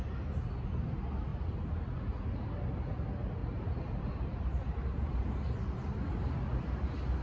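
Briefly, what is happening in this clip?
Steady low outdoor rumble of background noise, gradually growing a little louder, with a few faint scattered high ticks.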